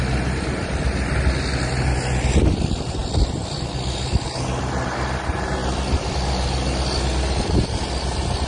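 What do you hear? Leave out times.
A siren winding down.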